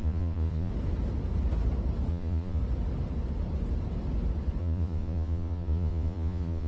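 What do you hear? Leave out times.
Triumph Stag's 3.0-litre V8 and its tyres heard from inside the cabin while cruising: a steady low rumble that keeps an even pace throughout.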